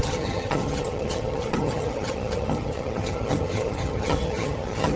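Sponge and disposable-gloved hands wiping melted wax proofing onto a waxed canvas bag: soft, irregular rubbing and scuffing strokes with light clicks.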